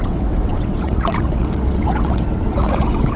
Recordinf of the very small waves of the Seine river in Aizier, in a bucolic place.
Aizier, France